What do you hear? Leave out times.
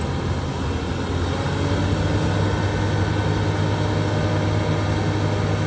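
Komatsu PC360-10 excavator's six-cylinder diesel engine running steadily as the upper structure swings round.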